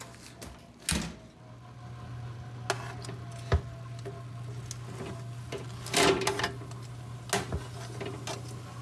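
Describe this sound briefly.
Metal tongs clicking, knocking and scraping on a metal baking sheet as roasted spaghetti squash halves are turned over in an open oven.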